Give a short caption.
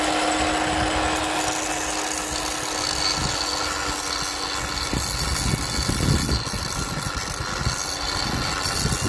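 Electric power tool running under load: a steady motor whine under dense rasping cutting or drilling noise.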